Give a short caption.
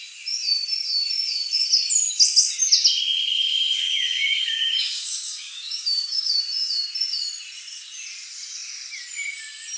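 Songbirds singing: high chirps, quick runs of repeated notes and trills.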